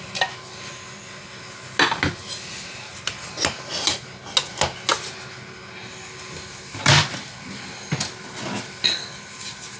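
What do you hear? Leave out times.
Scattered light knocks and clinks of a ceramic plate, spoon and spice jar being handled on a kitchen counter, in two clusters with a quiet stretch between them.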